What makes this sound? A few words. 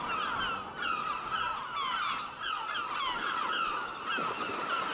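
seagull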